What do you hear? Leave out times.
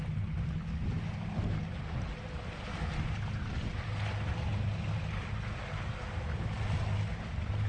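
Suzuki four-stroke outboard motor running under way: a steady low drone, with water rushing past the hull and wind buffeting the microphone.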